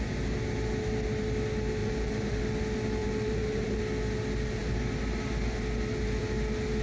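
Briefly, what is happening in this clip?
A steady mechanical hum: a constant drone over a low rumble that does not change.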